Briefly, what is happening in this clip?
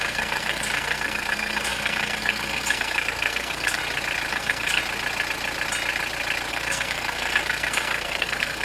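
Level crossing warning bells ringing steadily and rapidly while the barriers are down, the signal that a train is approaching.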